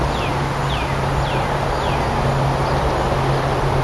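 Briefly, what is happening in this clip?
Outdoor waterside ambience: a steady background hiss with many short, high, downward-sweeping chirps from birds or insects repeating throughout.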